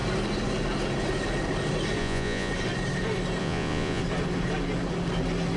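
Steady engine and road noise heard from inside a slowly moving vehicle, with a constant low hum under it.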